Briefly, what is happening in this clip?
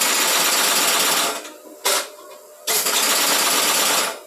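Popcorn popping in a kettle-style popcorn machine: scattered single sharp pops, sparse as the batch nears done.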